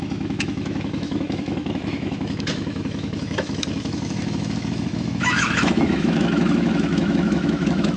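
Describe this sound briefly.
Harley-Davidson V-Rod's 1.1-litre water-cooled V-twin running at steady road speed under a rider.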